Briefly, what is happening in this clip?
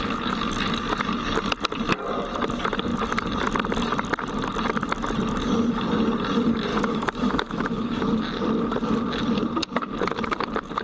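Mountain bike ridden fast over a dirt forest trail, heard through a handlebar-mounted action camera: a continuous rattle and rumble of the bike and its tyres on the ground, mixed with wind on the microphone. The noise is steady.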